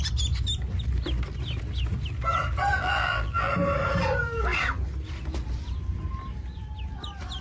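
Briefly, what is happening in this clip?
Newborn Pekin ducklings peeping in quick runs of short, high, slightly falling peeps.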